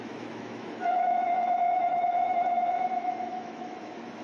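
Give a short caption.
Subway train at the platform with a steady rumble underneath.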